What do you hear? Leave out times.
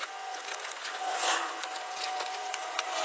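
Plastic interior trim panels of a Lexus RX350 being fitted back under the dashboard: scattered sharp clicks and knocks as the panels and their clips are pushed into place.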